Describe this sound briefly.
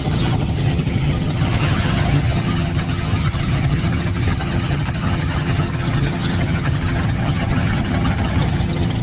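Car engines running, a loud, steady low rumble.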